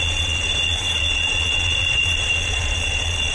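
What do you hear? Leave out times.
Norfolk Southern container freight train rolling past at a distance.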